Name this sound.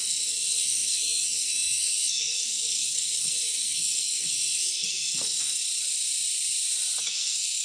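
hiss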